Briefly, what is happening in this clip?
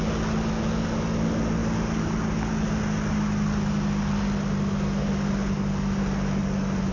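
Honda CB300F's single-cylinder engine running under way, with wind rushing over the microphone.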